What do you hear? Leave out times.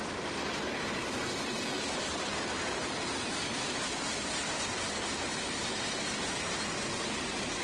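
Freight cars of a long manifest train rolling past close by: tank cars, hoppers and lumber flatcars, with a steady, loud rush of steel wheels on the rail.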